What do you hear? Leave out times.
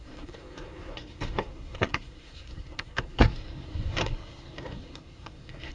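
Scattered clicks and knocks from a front door being unlocked and opened: a brass deadbolt lock and the door hardware being handled.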